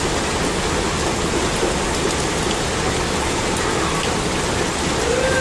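Steady rain falling on a wet paved street, with scattered ticks of single drops. A faint steady pitched tone comes in about five seconds in.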